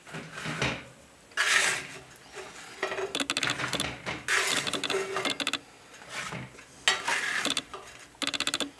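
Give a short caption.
A spatula scraping across a cast-iron pan and scones being set down on a wire cooling rack: a series of short scrapes and light clatters.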